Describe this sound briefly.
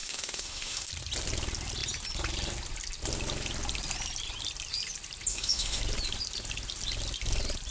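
European goldfinches bathing in a shallow ground pool: continual water splashing and trickling as the birds flutter in the water, with many short high chirps and calls from the flock.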